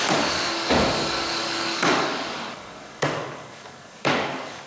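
Plastic push-in clips of a bumper lower valance snapping home into the plastic front bumper cover as it is pressed in by hand: a series of sharp snaps, roughly one a second.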